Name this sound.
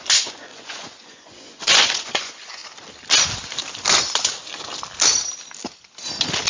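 footsteps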